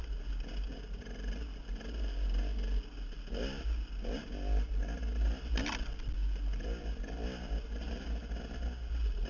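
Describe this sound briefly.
Two-stroke KTM 300 dirt bike engine revving up and down as it picks its way over rocks, with a heavy deep rumble underneath and a few sharp knocks.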